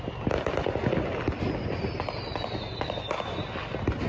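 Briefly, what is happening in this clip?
Fireworks and firecrackers going off in scattered sharp pops and bangs.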